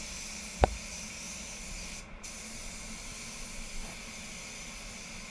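DeVilbiss GTI Pro HVLP spray gun hissing steadily as it sprays red solvent basecoat, with a brief break in the hiss about two seconds in. A single sharp click about half a second in.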